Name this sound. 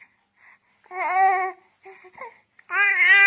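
baby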